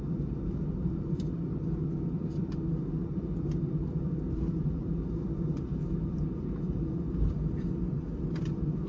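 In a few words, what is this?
jet engine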